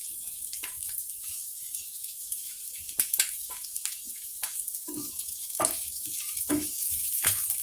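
Oil sizzling steadily in a nonstick pan as fish pieces and curry leaves shallow-fry, with scattered sharp clicks and scrapes of a spatula against the pan as the fish is lifted out, more of them from about halfway on.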